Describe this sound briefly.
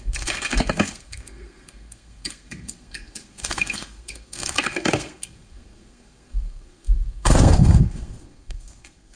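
European goldfinch bathing in a shallow stainless-steel dish of water: wing-fluttering splashes in several short bursts.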